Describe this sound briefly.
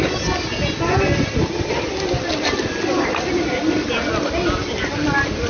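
Open-air street sound.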